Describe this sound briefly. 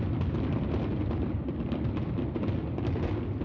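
Fireworks display: a continuous low booming rumble with many sharp bangs and crackles of bursting shells.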